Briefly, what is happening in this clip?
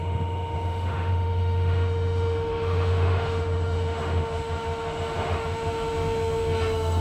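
Protos 500 radio-controlled helicopter in flight.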